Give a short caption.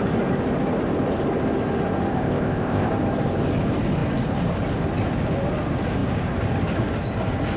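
Diesel locomotive and passenger coaches passing close by, with the engine and the wheels on the rails running loud and steady.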